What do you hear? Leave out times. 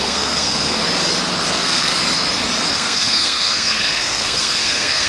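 Turbine helicopter running on the ground with its rotor turning, a steady high whine over the rotor noise.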